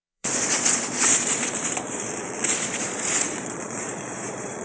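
Tall, partly dry grass rustling and crackling in short irregular bursts as sheep graze and move through it close by.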